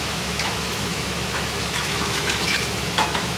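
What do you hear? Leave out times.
Busy wok-station noise: a steady low rumble from the gas burner and kitchen exhaust, with scattered light clinks of a metal ladle against the wok and a faint sizzle of frying.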